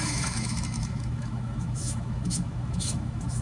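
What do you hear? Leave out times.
Mini lathe switched off.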